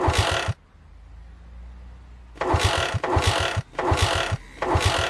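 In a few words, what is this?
motorbike starter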